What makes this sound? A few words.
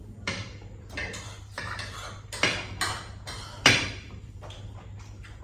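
spoon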